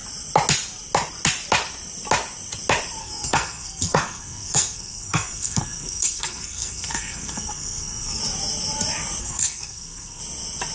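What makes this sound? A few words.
bamboo chopping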